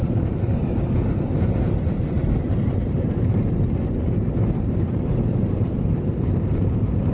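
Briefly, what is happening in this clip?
Airbus A320's jet engines at takeoff thrust, heard from inside the cabin as a loud, steady, low rumble through the takeoff roll and liftoff.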